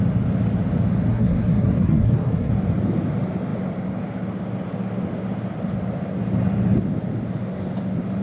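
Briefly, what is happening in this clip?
Fishing boat's engine running steadily under way: a constant low drone over a faint hiss.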